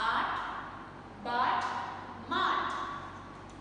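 Speech only: a woman's voice saying words aloud in short separate utterances, about one a second.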